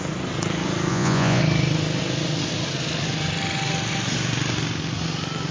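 Motor vehicle engine running, a low drone that swells about half a second in and then holds steady.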